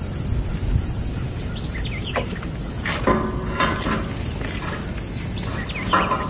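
A few sharp clicks and light rustles as a disposable lighter is struck and held to dry wood shavings under kindling. A high insect buzz runs behind, dropping out for a moment near the middle.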